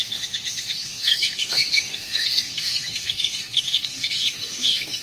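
Chorus of insects chirring, a dense, fast pulsing that runs on steadily, with a few bird chirps.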